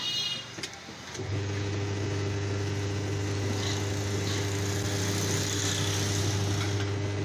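Dawlance twin-tub washing machine starting up: a few clicks as the wash timer knob is turned, then about a second and a half in the wash motor starts and hums steadily, spinning the pulsator. The machine is running properly.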